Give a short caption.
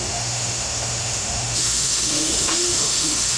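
Sliced bell peppers and onions sizzling in oil in a frying pan.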